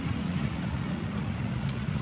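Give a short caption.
Steady low engine rumble with a humming drone, unbroken throughout, with a few faint light clicks.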